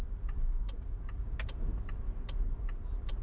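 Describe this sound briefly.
Steady low car rumble and road noise heard from inside a moving car.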